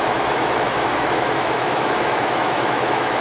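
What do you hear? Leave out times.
Haier ESAQ406T window air conditioner's indoor blower fan running steadily in fan-only mode with the compressor off, a constant rush of air through the frosted evaporator coil as it defrosts.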